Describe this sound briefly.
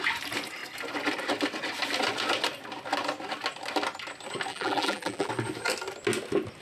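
Thin clear plastic bottles being handled: scattered crinkles, clicks and taps of plastic.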